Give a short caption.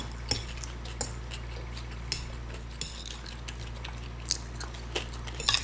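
Metal forks clicking and scraping on plates in irregular short clinks, mixed with close-miked chewing, over a steady low hum.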